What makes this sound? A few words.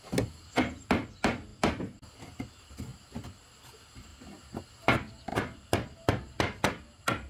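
hammer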